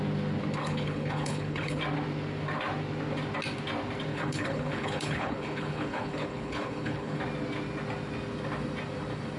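Front-loading washing machine drum turning with a steady motor hum, while the backpacks in the load knock and clatter irregularly against the drum, most often in the first half.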